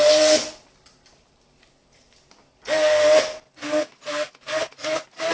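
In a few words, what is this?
stick blender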